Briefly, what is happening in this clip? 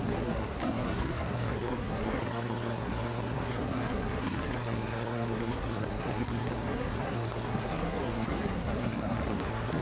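3DR Solo quadcopter's motors and propellers buzzing steadily in flight, heard from its own onboard camera, with wind rushing over the microphone.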